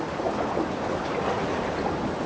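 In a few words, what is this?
waves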